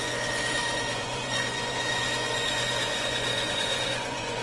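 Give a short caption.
Benchtop band saw running steadily, its blade cutting through a wooden board that is pushed through by hand.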